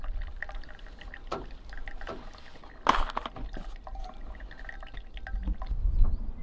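Hot water poured from a gooseneck kettle onto coffee grounds in a paper filter. Brewed coffee drips through a folding steel pour-over dripper into a metal tumbler in many small ticks, with one louder splash about two and a half seconds in.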